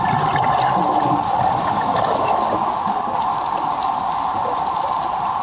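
Underwater ambience: a steady hiss with faint scattered crackling clicks throughout, slightly louder for a second or so near the start.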